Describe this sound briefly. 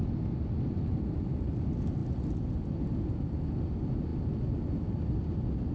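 Cabin noise of an Airbus A350-900 at takeoff thrust, its Rolls-Royce Trent XWB engines and the airflow making a loud, steady low rush through the takeoff roll and climb-out.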